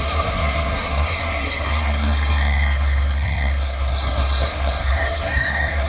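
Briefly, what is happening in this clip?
MiG-15's centrifugal-flow turbojet running steadily.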